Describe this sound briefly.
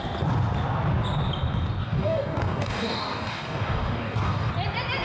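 A volleyball being played in a large, echoing gym: several sharp smacks of hands on the ball and the ball striking the court, spread through the rally, among players' shouts and chatter.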